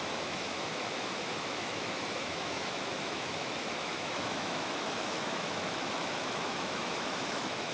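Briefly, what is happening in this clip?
Steady rushing of flowing water, with a few faint short clicks now and then.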